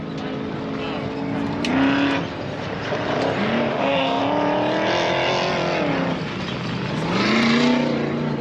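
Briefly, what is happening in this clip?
Engines of 4400-class off-road race cars running on the dirt course. Their note rises and falls in long sweeps several times as they accelerate and lift.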